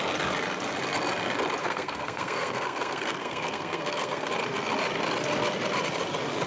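Small radio-controlled 16mm-scale model railcar running along garden-railway track, its little motor and wheels on the rails giving a steady running noise over the hum of a large hall.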